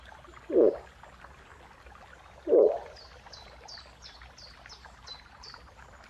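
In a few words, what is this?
moose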